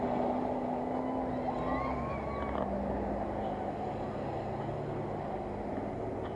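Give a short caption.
Off-road SUV engine running steadily.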